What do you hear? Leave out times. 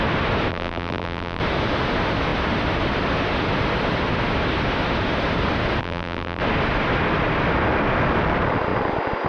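Onboard sound of a Multiplex FunJet Ultra 2 RC plane in fast flight: its electric pusher motor and propeller under heavy wind rush over the camera.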